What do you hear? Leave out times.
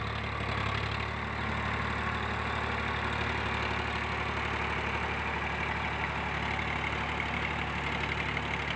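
Preet 4549 tractor engine running steadily as it pulls a 5½-foot rotavator through a flooded paddy field.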